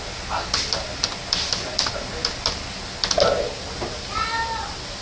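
Typing on a computer keyboard: about a dozen quick, irregular keystrokes that stop about three seconds in. A short wavering call is heard near the end.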